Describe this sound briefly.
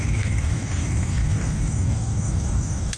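A steady, high-pitched chorus of crickets or similar insects, over a low rumble of wind and handling.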